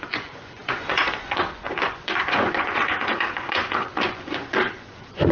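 Light, irregular clicks and taps from handling a stand mixer that has been switched off, as its tilt head is unlocked and raised out of the dough.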